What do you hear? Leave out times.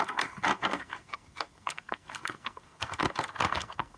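Plastic Lego bricks clicking and rattling in the hand as a piece of a Lego safe is wiggled loose.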